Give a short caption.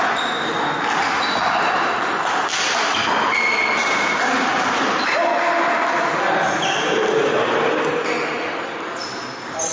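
Table tennis balls clicking off bats and the table in rallies, short sharp ticks coming irregularly throughout, over a background of voices.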